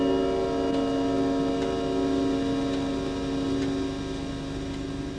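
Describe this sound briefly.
Chime of a weight-driven clock ringing out after being struck: a cluster of steady bell-like tones that fades slowly to almost nothing, with a few faint ticks.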